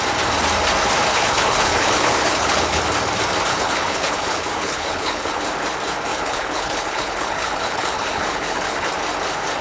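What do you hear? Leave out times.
Lister JP3 three-cylinder marine diesel being started by hand.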